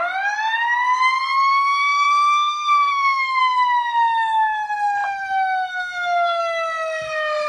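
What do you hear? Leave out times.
Siren winding up.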